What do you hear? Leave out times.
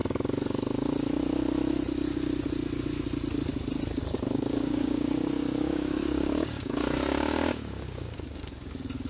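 Yamaha Warrior 350 ATV's single-cylinder four-stroke engine running under way on a dirt trail. The revs rise and fall with the throttle, with about six brief drops in pitch as the rider lets off or shifts.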